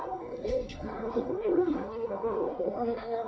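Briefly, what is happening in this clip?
Several birds calling at once, many low, curving calls overlapping without a break.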